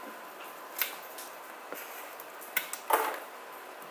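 Light handling noise: a few faint sharp clicks and one short, louder rustling scrape about three seconds in.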